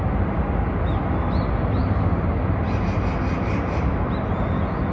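Steady low city hum with birds calling over it: a few short rising chirps, and a quick run of scratchy notes about three seconds in.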